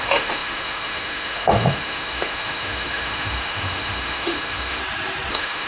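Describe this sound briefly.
Chicken legs and onion frying in a stainless steel pot, with a steady sizzle.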